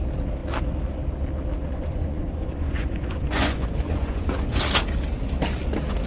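Canvas of a Thule rooftop tent's window flap rustling in a few short bursts as it is rolled up and fastened by hand, the loudest about three and four and a half seconds in, over a steady low rumble.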